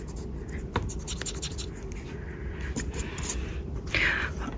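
Graphite pencil scratching faintly on paper in short strokes, as a drawing is shaded.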